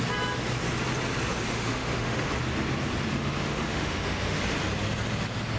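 Steady street traffic with vehicles driving close past, engines running and tyres on the road, with a brief high tone about half a second in.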